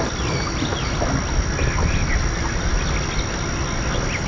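Open-air lake ambience on a boat: a steady low wind and water noise with faint, scattered bird chirps in the background.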